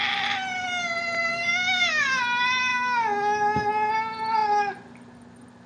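A domestic cat giving one long, drawn-out meow of about five seconds: it holds a steady pitch, drops a little about one and a half seconds in, then cuts off.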